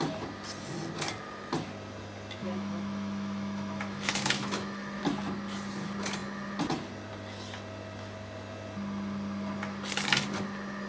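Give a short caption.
Morsø EH electro-hydraulic mitre guillotine cutting wooden picture-frame moulding over a steady machine hum. Its knives make clusters of sharp cutting strokes.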